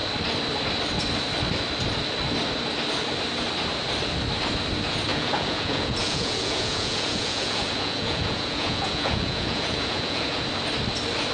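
Factory machinery running, with a steady rattling clatter of metal parts on a conveyor and a constant thin high whine.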